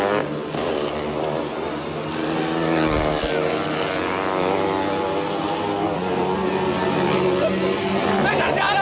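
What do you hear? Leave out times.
Motorcycle engines revving as stunt riders circle the wooden wall of a Well of Death pit, the pitch rising and falling as they go round.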